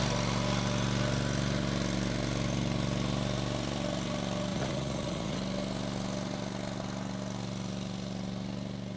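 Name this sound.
lawn mower engine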